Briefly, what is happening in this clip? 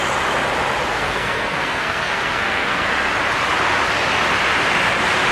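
Boeing 777-300ER's twin GE90-115B turbofans at takeoff thrust: a steady jet rush during the takeoff roll.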